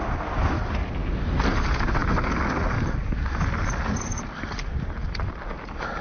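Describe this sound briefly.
Downhill mountain bike ridden fast over a rough trail: wind rumble on the helmet camera, tyres rushing over dirt and roots, and scattered sharp knocks and rattles from the bike.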